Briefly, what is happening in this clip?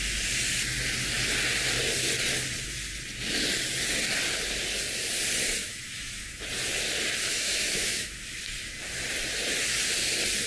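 Bristles of a plastic paddle hairbrush swept over the microphone in repeated scratchy strokes.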